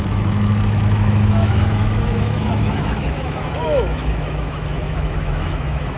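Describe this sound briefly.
Car engine idling with a steady low hum among surrounding voices.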